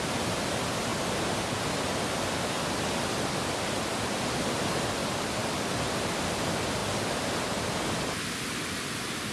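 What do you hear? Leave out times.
Water rushing steadily over tiered waterfall cascades.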